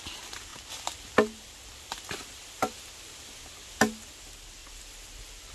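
Several sharp, irregular strikes. The three loudest fall about a second and a half apart and each rings briefly.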